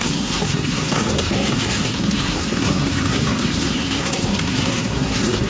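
Water pouring steadily from a plastic jug onto a load of wet clothes in the wash basin of a twin-tub washing machine, filling it for the rinse cycle.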